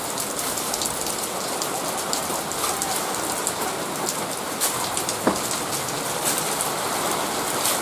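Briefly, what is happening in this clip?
Steady rain falling on the ground and on tarpaulins.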